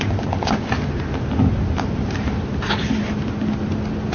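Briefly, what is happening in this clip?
Pages of a softcover photo book being turned and held flat by hand.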